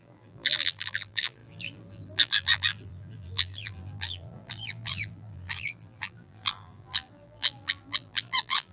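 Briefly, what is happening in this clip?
Young long-tailed shrike (cendet) singing.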